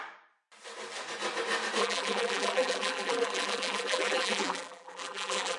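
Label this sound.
woodworking tools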